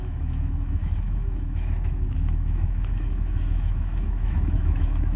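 Heavy diesel engine of earthmoving machinery (dump truck or bulldozer) running steadily under load, a low throbbing drone.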